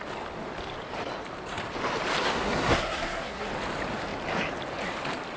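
Surf breaking and whitewater rushing around a kayak as it is paddled out through the shore break. The rush swells loudest about two to three seconds in.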